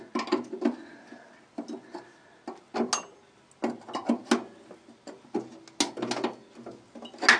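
Wrench working a tight metal line fitting loose: irregular metallic clicks and taps as the wrench is turned a little at a time and refitted, several a second, with louder knocks about 2.5 s in, about 5.5 s in and near the end.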